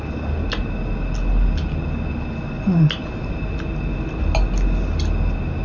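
Close-up mouth sounds of eating a seedless Muscat grape: a handful of sharp wet clicks and smacks as it is bitten and chewed, with a short hum of the voice about two and a half seconds in. A steady faint high whine and a low hum sit underneath.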